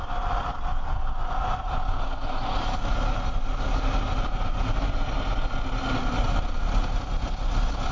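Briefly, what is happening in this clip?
Bucket truck's engine running steadily at idle.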